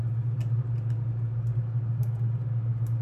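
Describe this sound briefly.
Steady low hum of a running kitchen appliance, with a few light knocks of a wooden spoon and meat pieces against a pot of broth.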